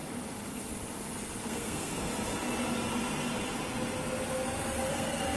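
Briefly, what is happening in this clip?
SNCB AM96 electric multiple unit running into the station past the platform: a heavy rumble as the carriages go by.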